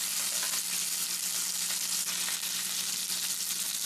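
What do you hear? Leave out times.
Food frying in a pan: a steady, high sizzling hiss that swells a couple of times, with a few sharp clinks of utensils against the pans.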